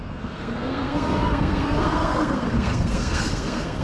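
Traxxas X-Maxx 8S RC monster truck on paddle tires running on sand: its electric motor whines, the pitch rising and then falling away as it drives in, over a noisy rush of tyres and sand.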